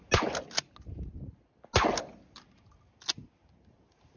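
Two shotgun shots about a second and a half apart, each a sharp crack with a short tail, fired at flighting ducks, followed by a lighter crack about three seconds in.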